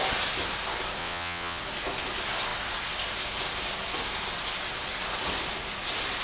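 Spaghetti in tomato sauce sizzling in a frying pan over a high gas flame: a steady hiss, with a few light knocks from stirring.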